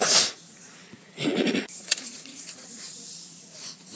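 A child's voice making a short breathy burst, then a second, lower and rougher vocal burst about a second and a half later: mouth noises voicing a toy horse acting up.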